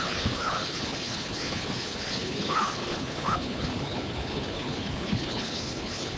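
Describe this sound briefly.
Forest birdsong: several birds calling.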